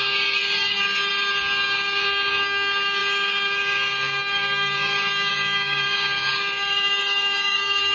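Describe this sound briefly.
CNC router spindle running with a steady high-pitched whine while its engraving bit cuts into a copper plate.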